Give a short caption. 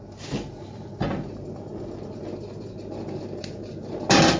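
Kitchen handling noises: scattered clicks and knocks of a cupboard, a bottle and pots and utensils.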